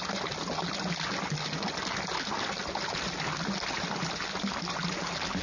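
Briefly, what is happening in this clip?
Garden pond fountain: a jet of water pouring from a pipe and splashing steadily onto the pond surface.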